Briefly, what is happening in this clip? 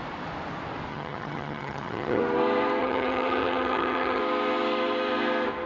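Steam whistle of a narrow-gauge 2-6-2 steam locomotive sounding three blasts, long, short, long, each a chord of several tones.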